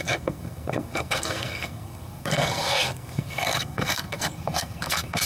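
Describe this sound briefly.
Flat metal scraper blade scraping dried pigeon droppings off the bottom of a metal tray, in rapid rasping strokes that come in uneven bursts.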